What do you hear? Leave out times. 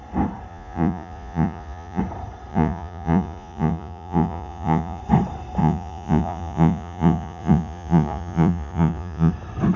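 Steam locomotive working hard.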